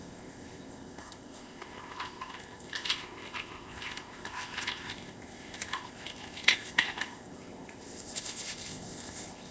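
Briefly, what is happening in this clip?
Metal charm bracelets and rings being rubbed and scrubbed in soapy hands over a ceramic bowl of soapy water: soft wet rubbing and scratching.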